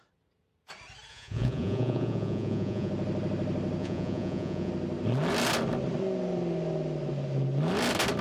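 Land Rover Defender 110's 5.0-litre supercharged V8 starting: a brief crank about half a second in, then it catches and settles into a steady idle. The throttle is blipped twice, about two and a half seconds apart; each rev rises sharply and falls back to idle.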